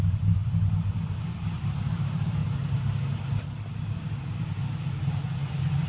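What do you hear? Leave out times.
Procharger-supercharged 363 cubic-inch Ford small-block V8 in a Fox Body Mustang: a few sharp clicks over a steady low hum.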